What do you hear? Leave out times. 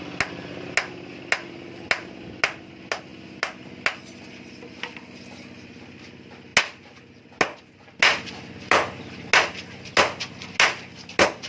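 Hand hammer striking red-hot rebar steel on a steel stake anvil.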